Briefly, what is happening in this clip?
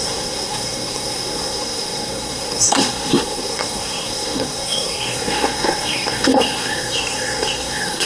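Wooden beehive parts being handled.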